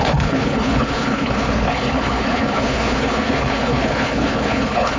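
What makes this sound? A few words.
plastic pitcher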